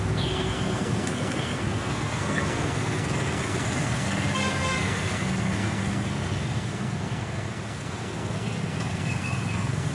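Busy road traffic running steadily, with vehicle horns honking several times: near the start, around the middle and near the end.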